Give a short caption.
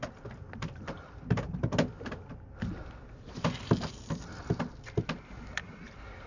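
Irregular knocks and clicks aboard a small boat drifting in neutral on open water, over a low steady rumble.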